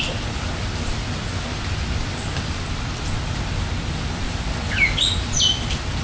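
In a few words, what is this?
birds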